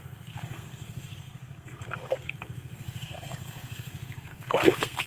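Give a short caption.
Shallow paddy water splashing and sloshing as someone wades and handles things in it.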